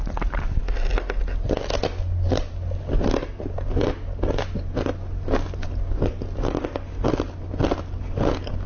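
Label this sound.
ice crunching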